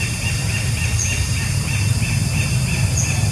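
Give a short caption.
Outdoor forest ambience with chirping wildlife.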